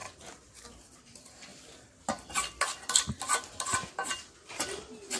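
Steel hoe blade scraped against the edge of a concrete step, a run of quick rasping strokes starting a couple of seconds in, as when a farm hoe is sharpened or cleaned on stone.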